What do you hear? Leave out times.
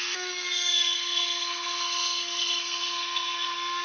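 Dremel 4200 rotary tool switched on.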